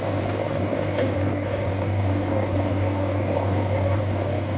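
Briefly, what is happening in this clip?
Diesel engines of a JCB 3DX backhoe loader and a farm tractor running steadily with a deep hum.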